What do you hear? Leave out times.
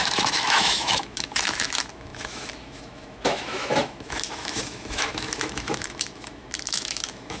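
Plastic wrap and foil card packs crinkling and tearing as a Panini Mosaic basketball card box is opened and its packs are pulled out, with irregular rustles and sharp crackles.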